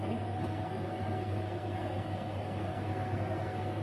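A steady low mechanical hum, even in level throughout, with a faint higher steady tone over it.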